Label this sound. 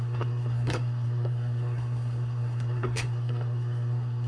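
kitchen utensils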